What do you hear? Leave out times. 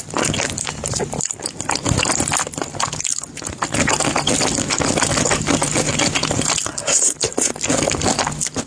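Close-miked eating sounds: noodles in black sauce being slurped in and chewed, with wet, sticky mouth clicks and smacks and an occasional crunch, in an irregular run throughout.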